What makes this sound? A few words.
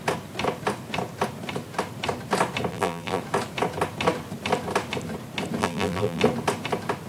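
CNC machine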